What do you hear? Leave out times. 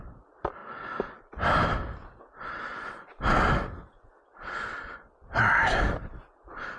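A man breathing heavily close to the microphone.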